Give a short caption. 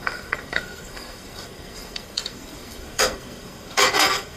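Scattered metallic clinks and clanks of fittings, tools and a metal flush canister being handled.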